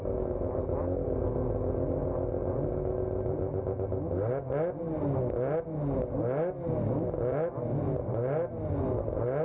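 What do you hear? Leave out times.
Hotrod's rotary engine revved over and over while stationary.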